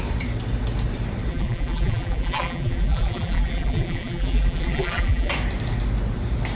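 Computer keyboard being pressed: a handful of separate, irregularly spaced keystrokes over a steady low hum.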